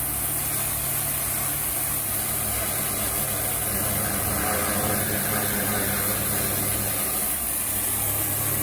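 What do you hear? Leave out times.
High-pressure water jet hissing steadily as it sprays a brick facade, over the even drone of the cleaning machine's engine.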